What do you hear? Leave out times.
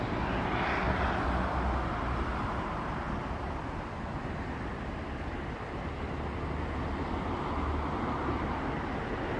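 Distant EMD G-16 diesel-electric shunting locomotive running steadily.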